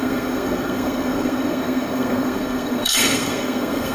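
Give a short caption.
Aluminum plate set down and handled on a steel welding table.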